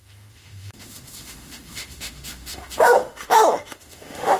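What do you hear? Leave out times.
Two dogs, a brindle pit bull-type and a small white Maltese-type, barking.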